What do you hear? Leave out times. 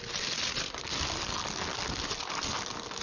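Plastic-packaged minnow lures being handled and hung on display pegs: scattered clicks and taps.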